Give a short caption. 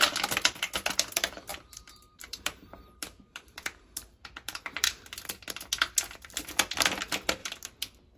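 Thin plastic water bottle crackling and crinkling in runs of sharp clicks as it is squeezed to push motor oil out through a hole in its cap.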